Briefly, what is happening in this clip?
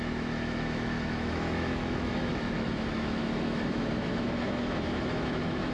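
ATV engine running while riding.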